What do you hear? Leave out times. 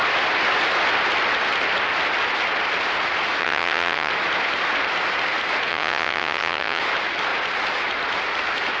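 Lecture-hall audience applauding.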